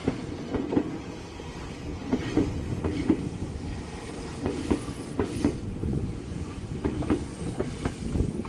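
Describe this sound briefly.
Ex-Tokyo Metro 6000 series electric commuter train passing at close range: a steady rumble with wheels clacking irregularly over the rail joints.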